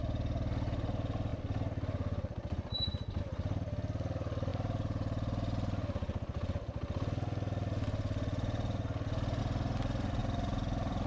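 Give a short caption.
Suzuki Djebel 125's single-cylinder four-stroke engine running steadily as the motorcycle is ridden along a rough dirt trail.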